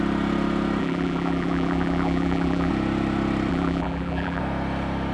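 MaXpeedingRods MXR 4500i four-stroke petrol inverter generator running steadily; about four seconds in its note changes abruptly and it gets slightly quieter.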